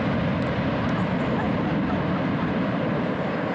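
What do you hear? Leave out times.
Boeing 757 jet airliner's engines running loud and steady as it rolls out on the runway just after touchdown, a deep even rumble.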